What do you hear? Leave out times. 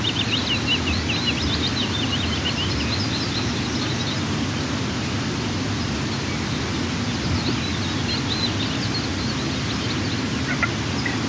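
Steady outdoor hiss with bursts of high, quick twittering bird calls coming and going several times, and a few faint clicks scattered through.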